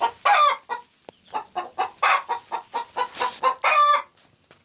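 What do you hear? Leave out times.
Hen cackling.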